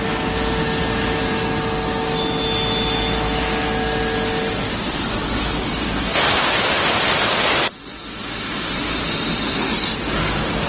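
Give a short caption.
Large gantry CNC milling machine cutting a metal plate: a steady machining noise with a few faint steady tones.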